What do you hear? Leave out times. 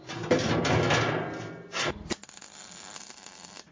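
Sheet-metal work in several short cuts.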